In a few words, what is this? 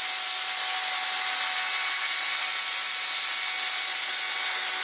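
CNC router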